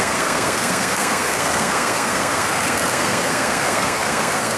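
Fast river water running over rocks and rapids: a steady, unbroken rush.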